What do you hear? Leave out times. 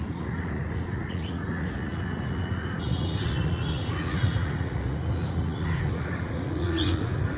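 Birds calling.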